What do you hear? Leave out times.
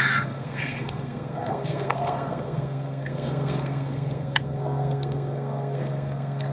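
Doberman chewing and tearing at a whole raw chicken with its feathers on, giving irregular wet crunches and clicks, over a steady low hum.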